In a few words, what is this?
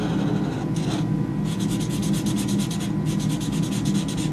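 marker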